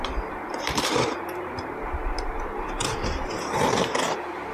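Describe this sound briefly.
A small blade slitting the packing tape on a cardboard box, in four short scraping cuts with the cardboard rustling between them.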